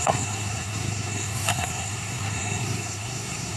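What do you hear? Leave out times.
Light, scattered clicks and taps from a clear plastic phone case and its cardboard box being handled, about half a dozen in all, over a faint steady hum.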